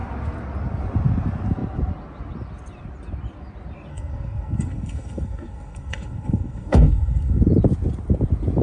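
A 2020 Ford Expedition's front passenger door shut once: a single loud thud about six and a half seconds in, the loudest sound here. An uneven low rumble on the microphone runs under it.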